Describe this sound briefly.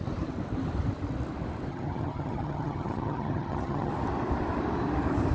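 Street traffic: passing cars.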